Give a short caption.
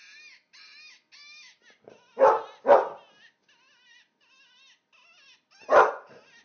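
Predator call from a coyote-hunting video played through laptop speakers: a run of high, wavering cries.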